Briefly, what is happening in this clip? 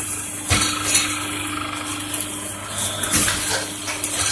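Paper plate making machine at work: a steady motor hum, with frequent metallic clicks and knocks as the die press closes and opens and paper sheets and plates are handled.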